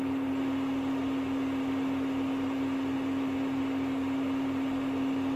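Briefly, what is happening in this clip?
A steady hum at one low pitch, unchanging throughout, over a faint hiss.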